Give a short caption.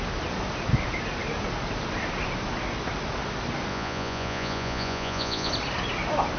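Distant birds calling over steady low outdoor background noise.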